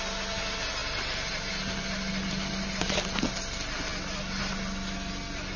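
Electric drive motor and drivetrain of an MN99S 1/12-scale RC crawler running steadily, a constant whine under a hiss, with a few sharp clicks about halfway through as it crawls over the sandy trail.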